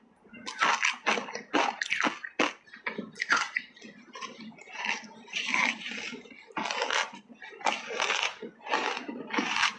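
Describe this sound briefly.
Crunching and chewing of ice chunks coated in matcha powder.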